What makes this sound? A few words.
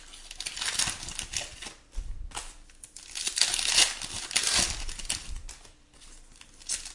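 foil wrapper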